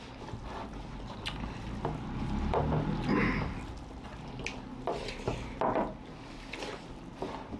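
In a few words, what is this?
eating sounds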